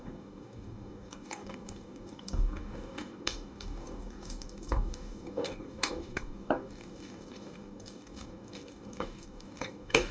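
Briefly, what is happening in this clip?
Metal spoon stirring shredded pork and barbecue sauce in a glass bowl.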